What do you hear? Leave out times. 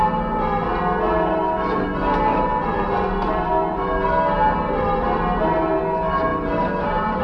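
A ring of church bells ringing full-circle in change ringing, heard loud from inside the tower's ringing chamber. The strikes follow one another in evenly spaced descending runs from the highest bell to the lowest, repeated over and over.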